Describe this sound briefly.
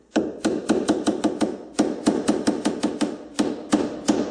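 Hand chisel struck with a hammer to cut into an aluminium part. A few scattered strikes come first.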